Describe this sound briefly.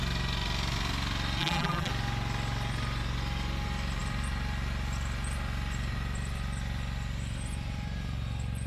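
AGCO Allis garden tractor's engine running at a steady speed while the tractor drives along, towing a fertilizer cart.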